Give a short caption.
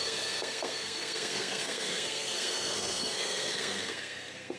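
Anex electric hand mixer with its twin beaters running in a glass bowl of eggs, beating them to a froth.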